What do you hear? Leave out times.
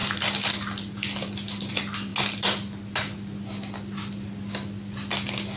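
Diamond painting drills being poured from a small zip-lock plastic bag into a plastic pill organiser compartment.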